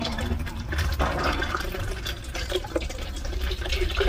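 Outdoor garden water tap being turned shut by hand: a faint hiss of water in the tap and pipes, with a few small clicks from the handle.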